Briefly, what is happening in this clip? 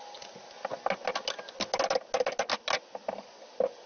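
Irregular clatter, clinks and knocks of tools and pieces of wood being handled and moved about on and around a workbench.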